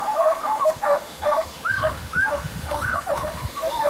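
A pack of American foxhounds baying together, many short overlapping calls, some held briefly and some bending in pitch. This is the pack giving tongue while running a hare's scent.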